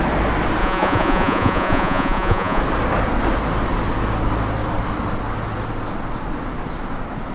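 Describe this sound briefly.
Outdoor city noise: road traffic passing, with a steady low rumble underneath.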